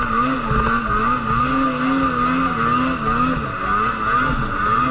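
Snowmobile engine running under throttle, its pitch wavering up and down as the throttle is worked, with a steady high whine over it.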